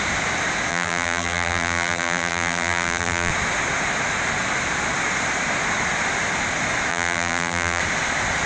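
Steady rushing of river water pouring over a weir, with a few low gusts of wind buffeting the microphone at the start and about three seconds in.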